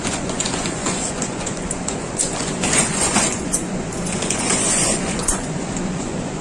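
Handling sounds: scattered light clicks and taps with two short spells of rustling, and a sharper click about five seconds in.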